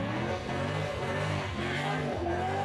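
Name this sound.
car burnout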